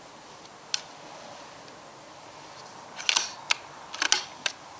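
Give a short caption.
Brocock Concept XR air rifle being worked.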